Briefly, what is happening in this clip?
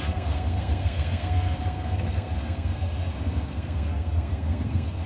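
Electric train pulling away along the line.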